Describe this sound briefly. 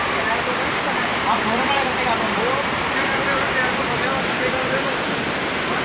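Heavy rain pouring down and floodwater rushing along a street, a loud, steady rush of water.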